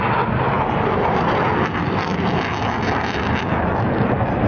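A Panavia Tornado jet's twin RB199 turbofan engines, a loud, steady noise as the jet flies its display.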